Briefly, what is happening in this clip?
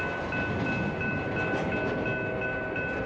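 A train rolling past, wheels running on the rails with a steady rumble, and a high-pitched squeal held throughout.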